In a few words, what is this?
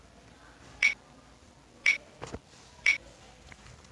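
click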